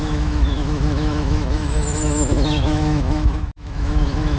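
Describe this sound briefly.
A dense cluster of honeybees on an exposed comb buzzing in a steady, many-voiced drone.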